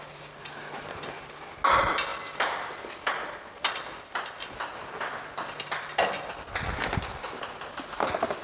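Broom sweeping a hard floor, with boot footsteps and handled inflated rubber balloons being carried and set down. The sound is a string of short knocks and taps, the loudest a sharp knock about one and a half seconds in.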